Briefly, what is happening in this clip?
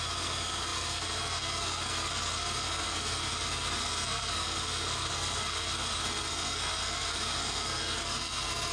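The twin-turbocharged 4.7-litre V8 of a 2013 Mercedes-Benz SL550 idling steadily, shortly after a cold start, heard over its open engine bay.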